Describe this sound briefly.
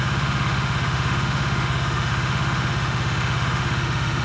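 Steady mechanical drone of a small motor running at constant speed, unchanging throughout.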